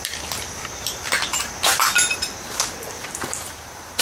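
Footsteps crunching and clinking over scattered debris and broken glass: irregular sharp cracks and crunches, the loudest cluster about two seconds in and another near the end.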